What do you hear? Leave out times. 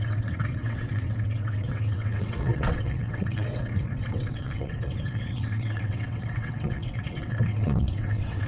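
Engine oil trickling into a drain pan from the open drain hole.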